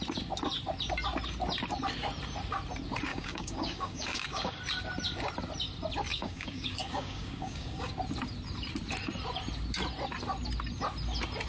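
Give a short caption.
Fish pieces being turned and rubbed by hand in a steel plate, with many small clicks and taps. Chickens cluck a few times in the background.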